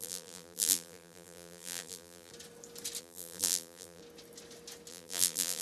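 A knife slicing a cooked beef tongue on a tray lined with aluminium foil and plastic: a few short crinkles and rustles of the foil and plastic, over a steady faint hum.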